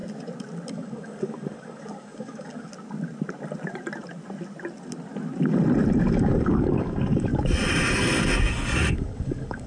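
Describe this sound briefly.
Scuba diver breathing through a regulator underwater.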